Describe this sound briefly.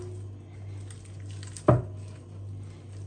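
Hands kneading bread dough in a ceramic bowl, the bowl knocking sharply against the wooden countertop several times.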